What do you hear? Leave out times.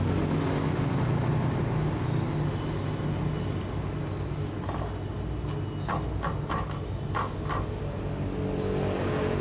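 Steady rumble of road traffic with a low engine hum, swelling and fading several times as vehicles pass.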